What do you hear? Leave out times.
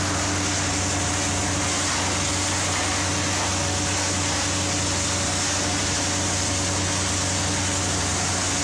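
Fire apparatus diesel engines running steadily at pump, with a steady hiss of water from the hose streams.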